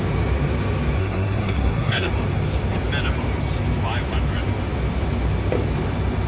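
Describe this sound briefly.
Steady flight-deck noise of an ATR 72-600 turboprop airliner on final approach: the twin turboprop engines and propellers running as a loud low rumble with several steady whining tones above it.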